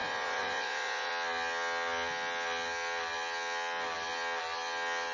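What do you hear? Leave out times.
Wahl cordless pet clippers running steadily as the blade works through a tight, felted mat in a long-haired cat's belly coat. The motor's pitch dips briefly a few times as it meets the dense mat.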